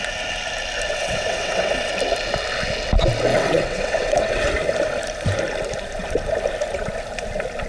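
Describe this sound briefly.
Muffled underwater ambience from a submerged camera: a steady watery rush with scattered faint clicks.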